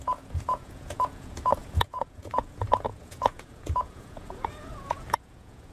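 Corded telephone keypad tones as a number is dialed: about ten short beeps, each with a key click, roughly two a second, ending with a sharp click a little after five seconds in.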